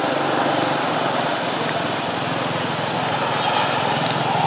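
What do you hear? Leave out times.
A steady low engine hum under even background noise.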